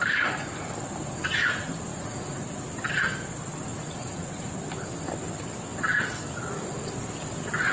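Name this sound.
coconut squeezing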